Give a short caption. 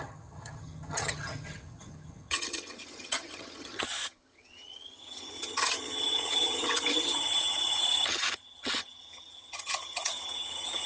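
Scattered metallic clicks and clinks of small steel alignment tabs and locking clamps being handled and set against a sheet-steel forge body, over a faint steady high whine.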